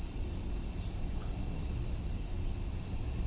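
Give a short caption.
A steady, high-pitched chorus of cicadas singing without a break, over a low rumble.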